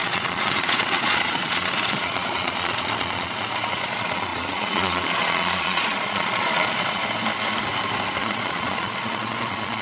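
Countertop blender motor running steadily, blending a milk mixture.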